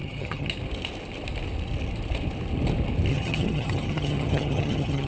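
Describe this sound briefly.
Road bicycle riding in a pack: wind rumbling on the camera's microphone and tyre noise on asphalt, with a few sharp clicks.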